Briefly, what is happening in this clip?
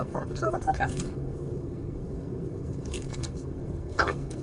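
Paper sheets rustling and crinkling as they are handled and folded, over a low steady hum.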